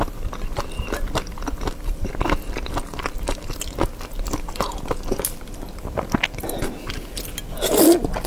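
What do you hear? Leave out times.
Close-miked eating of large chili-marinated shell-on shrimp: bites, crunching of shell and wet chewing.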